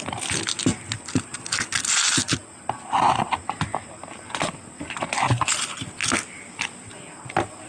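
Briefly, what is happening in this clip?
Small plastic storage containers being lifted out of a clear plastic organizer box: irregular sharp clicks and knocks of plastic on plastic.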